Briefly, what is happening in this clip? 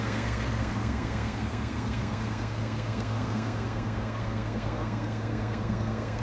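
A steady low mechanical hum under a constant outdoor background noise, with no clear events.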